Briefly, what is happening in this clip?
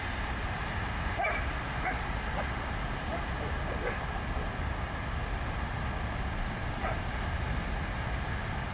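Dogs at play giving a few short, scattered barks and yips.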